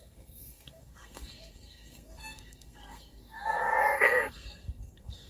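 A sheep bleats once, a wavering call of about a second starting nearly three and a half seconds in. A few faint clicks are heard around it.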